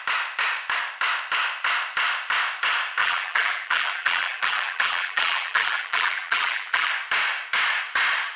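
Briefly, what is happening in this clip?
Small hammer tapping a toothed metal wood joint fastener into a board.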